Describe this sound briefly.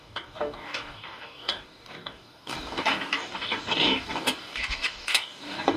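Irregular metallic clicks and clanks of hand tools and hardware (bolts, washers and wrenches, including a socket ratchet) being worked on the steel frame of a Woodland Mills HM126 bandsaw mill during assembly.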